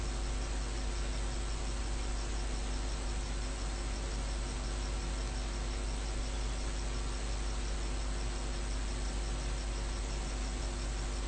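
Steady background hum and hiss, unchanging throughout, with no distinct events.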